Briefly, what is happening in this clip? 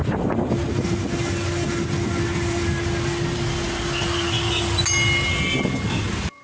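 Wind rumbling on a handlebar-mounted phone's microphone, with road and traffic noise, while riding a bicycle along a city street.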